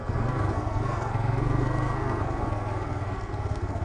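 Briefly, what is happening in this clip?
Motorcycle engine running at low revs with a steady rapid pulse, heard from the rider's seat while the bike rolls down a rough dirt track.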